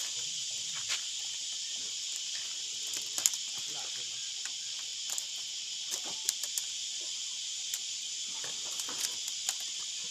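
Thin bamboo strips clicking and rustling irregularly as they are woven into a bamboo chicken basket, over a steady high-pitched insect chorus.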